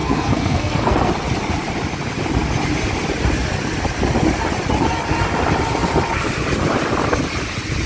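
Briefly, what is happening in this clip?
Steady rush of wind buffeting the microphone over churning water and the roar of Niagara Falls, heard from a tour boat.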